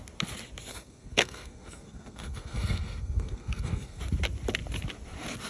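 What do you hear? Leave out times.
A small plastic digging tool scraping and chipping into a crumbly chalk block, with irregular scratching and occasional sharp clicks as pieces break off and fall onto a paper plate.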